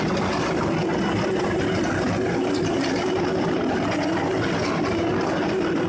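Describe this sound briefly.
Heavy-duty shaft-type document shredder running steadily as its hook-toothed cutter shafts tear through ring binders, plastic-wrapped files and stacks of paper. A constant machine hum with continuous crackling and crunching.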